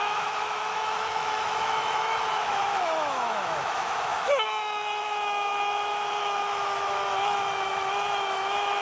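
A football commentator's drawn-out shout of "gol", held on one pitch for about three seconds before it slides down. A second long held shout starts about four and a half seconds in, over a steady crowd roar.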